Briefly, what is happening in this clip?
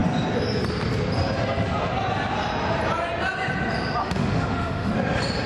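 Basketball game sounds in a gymnasium: a basketball bouncing on the hardwood court with scattered sharp knocks, over constant chatter of players and spectators echoing in the hall.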